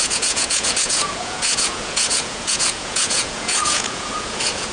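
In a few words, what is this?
nail file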